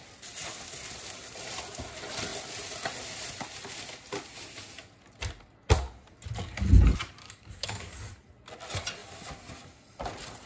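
Eating: a steady crackling haze with many small clicks, broken by a sharp knock about six seconds in and a louder low thump about a second later.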